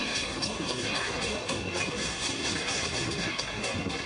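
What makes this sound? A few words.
steam locomotive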